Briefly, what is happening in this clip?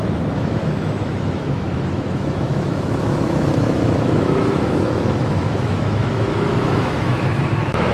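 A motor vehicle driving on a road: steady engine and road noise with a low hum.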